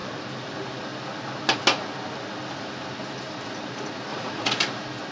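A metal pan set down on a gas stove's grate with two quick clacks, then about three seconds later two quick clicks as the plastic lid is taken off a can, over a steady background hiss.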